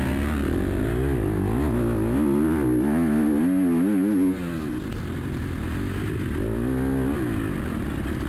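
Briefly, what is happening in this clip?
KTM SX-F four-stroke single-cylinder motocross engine under hard riding. The revs climb and fall again and again as the bike accelerates and shifts, and the level drops suddenly several times when the throttle is shut off.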